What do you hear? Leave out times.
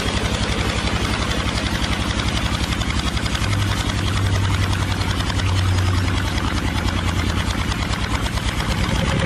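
Small electric motor of a miniature belt-driven water pump running with a steady hum and a fast rattling buzz while water splashes from the spout.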